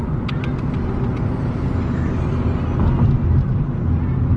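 Steady road and engine rumble inside the cabin of a moving Kia car, with a few light clicks about half a second in.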